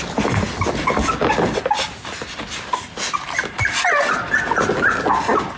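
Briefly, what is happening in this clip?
Two-week-old Australian Labradoodle puppies nursing: soft clicking and shuffling.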